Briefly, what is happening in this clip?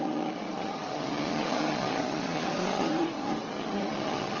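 Kärcher K5 electric pressure washer running steadily under load, its motor and pump humming with a slightly wavering pitch, over the hiss of water jetting from a rotary surface cleaner onto wooden decking.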